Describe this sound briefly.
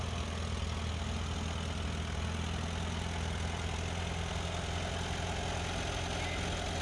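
Vintage Allis-Chalmers farm tractor engine running steadily at low, idle-like speed while the tractor creeps along.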